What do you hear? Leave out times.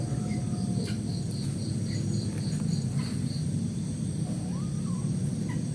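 Outdoor ambience.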